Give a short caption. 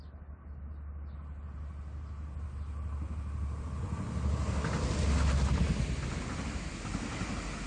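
ITX-Saemaeul electric multiple-unit express train passing close by at speed.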